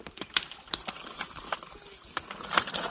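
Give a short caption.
Wood fire crackling in a stove.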